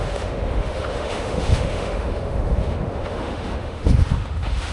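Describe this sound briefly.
Wind gusting on the microphone over the splash and slosh of choppy water around a kayak being paddled.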